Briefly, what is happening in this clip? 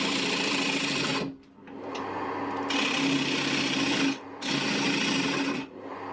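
Wood lathe running, its motor humming steadily, while a hand-held turning tool cuts the outside of a spinning poplar bowl, giving a rough, scraping hiss as the shavings come off. The sound cuts out briefly a few times.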